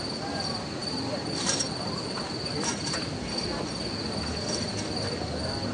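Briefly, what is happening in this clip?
Crickets chirping steadily in a high, even trill, faint.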